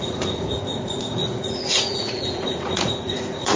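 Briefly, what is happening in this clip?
Pliers and metal clicking and knocking against the stuck oil dipstick of a 1984 Honda XL125S engine, whose O-ring is stuck.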